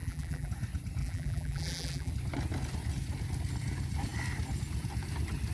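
A steady low engine rumble, with a short hiss about one and a half seconds in and a single click shortly after.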